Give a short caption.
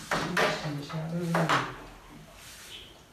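Handling noises.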